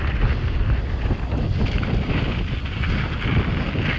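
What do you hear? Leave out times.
Giant Reign 27.5" full-suspension mountain bike descending fast on loose hard-pack: steady wind rushing over a helmet-mounted GoPro, tyres crunching over loose dirt and gravel, and the bike rattling and knocking over rocks and roots.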